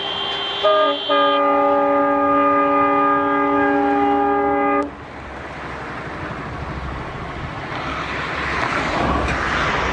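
Indian Railways diesel locomotive horn: a short toot about half a second in, then one long blast of about four seconds that cuts off sharply. Afterwards the train's coaches rumble along the track, swelling and easing off near the end.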